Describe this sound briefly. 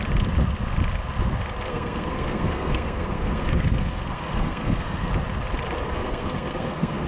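Wind buffeting the microphone and bicycle tyres rolling on a tarmac road while riding.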